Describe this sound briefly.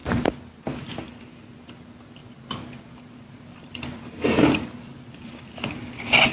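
A steel spoon clinking and scraping on a ceramic plate as it scoops soft semolina sheera.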